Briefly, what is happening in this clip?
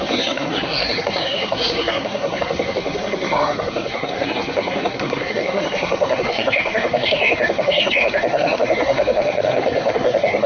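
Animal calls.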